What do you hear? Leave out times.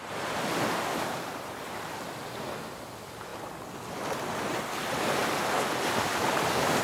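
Sea surf.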